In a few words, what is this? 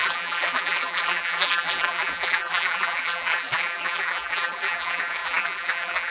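applause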